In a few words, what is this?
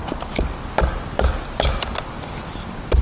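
bow saw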